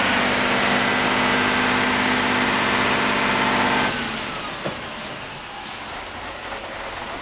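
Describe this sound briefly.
Diesel engine of a Tatra 8x8 trial truck working hard under load as it pulls through mud and up a bank. The revs hold high and steady, with brief drops a few times.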